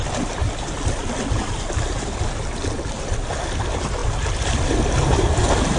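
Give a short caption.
Sea surf washing against a rocky shore, with wind buffeting the microphone in a steady, uneven low rumble. A single sharp click stands out late on.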